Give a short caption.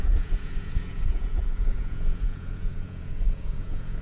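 A motor running with a steady low hum, under an uneven low rumble that swells and fades.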